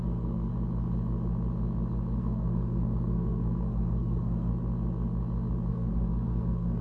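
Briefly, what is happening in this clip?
Steady low mechanical hum with a fast, even flutter underneath, unchanging throughout.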